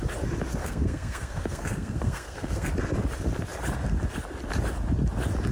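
Footsteps walking on a wet, mushy dry-lake mud crust, a string of irregular soft steps over a steady low rumble.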